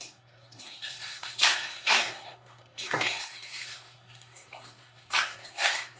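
Foil trading card packs crinkling and rustling as a hand lifts and shifts a stack of them, in about five sharp bursts.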